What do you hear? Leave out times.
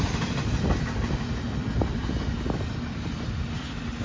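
Double-stack intermodal container train rolling past on well cars: a steady low rumble of steel wheels on the rails.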